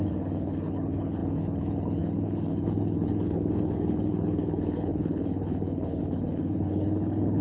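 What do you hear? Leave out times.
2019 Harley-Davidson Street Bob's Milwaukee-Eight V-twin engine running steadily while riding, heard from the rider's helmet.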